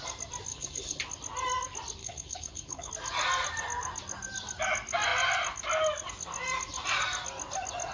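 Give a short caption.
A flock of chickens, hens and roosters, clucking and calling over and over as they peck at feed, with a rooster crowing now and then.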